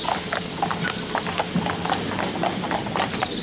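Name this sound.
horse hooves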